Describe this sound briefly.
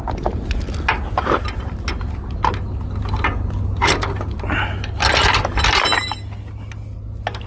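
Steel chain clinking and rattling in short, irregular bursts as it is handled and wrapped around a boat trailer's steel tongue.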